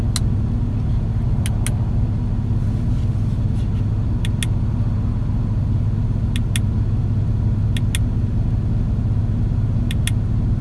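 Buttons on a Porsche 991 multifunction steering wheel clicking as they are pressed and released, six quick double clicks spaced irregularly, over a steady low hum inside the car's cabin.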